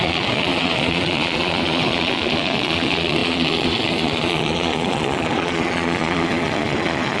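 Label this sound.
gushing water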